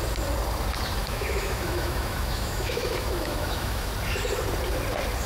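Pigeons cooing in short, low, repeated phrases, with small birds chirping faintly and a few light clicks, the sharpest one near the end.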